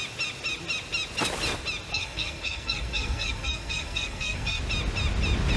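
Outdoor nature ambience of a bird chirping rapidly, about five short chirps a second, over a low windy rumble that swells toward the end. A brief sharp swish cuts through about one and a half seconds in.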